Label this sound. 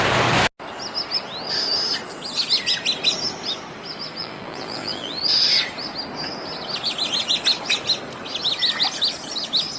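birds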